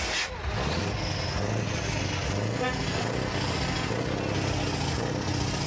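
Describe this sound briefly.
Truck engine running steadily, with people talking in the background.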